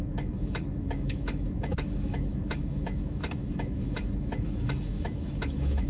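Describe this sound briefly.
Inside a vehicle cabin, a steady rapid ticking of an indicator flasher over the low hum of the idling engine.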